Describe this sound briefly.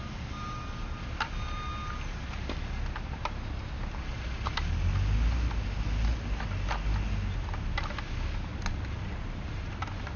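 Garbage truck sounds.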